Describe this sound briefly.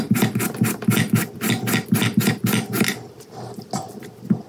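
Chef's knife making rapid thin cuts through a cucumber on a bamboo cutting board, the blade stopping on chopsticks laid either side.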